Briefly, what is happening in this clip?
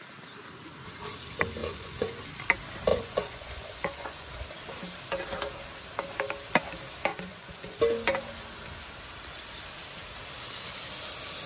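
Chopped onions sizzling as they go into hot oil in a copper pot.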